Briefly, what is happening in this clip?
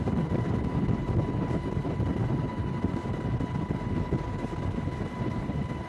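Steady rushing noise of a helicopter's engine and rotor with wind, as heard from an aerial camera platform.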